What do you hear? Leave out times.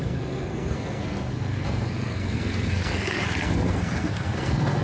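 A small motorcycle passing close by on a cobbled street.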